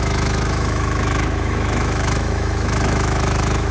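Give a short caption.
HT08 mini excavator's small engine running steadily.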